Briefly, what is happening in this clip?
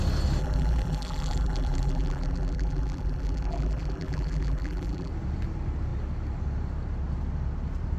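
Engine of a double-decker tour bus idling at the curb, a steady low hum that grows louder as the back of the bus is passed, with city traffic in the background.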